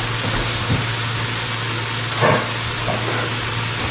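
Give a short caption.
Butter and olive oil sizzling steadily under sliced onions in a stainless steel pot heating on an electric hob.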